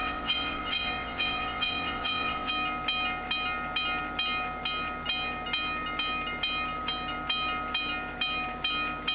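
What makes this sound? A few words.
crossing bell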